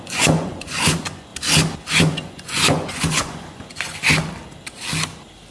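Chinese cleaver slicing ginger on a wooden chopping board: a regular series of cuts, about two a second, each ending in a knock of the blade on the wood. The cutting stops shortly before the end.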